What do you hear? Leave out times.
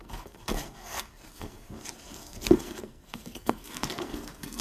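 Knife slitting and tearing the packing tape on a cardboard shipping box, with crinkling and rustling as the flaps are pulled open and a few sharp knocks against the box.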